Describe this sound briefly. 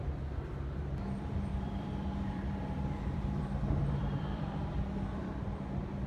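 Steady low mechanical hum with held low tones.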